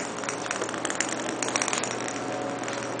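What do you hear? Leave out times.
Hard plastic cat ball striking and skittering across a wood floor.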